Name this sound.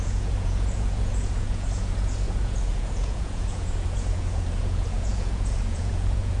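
birds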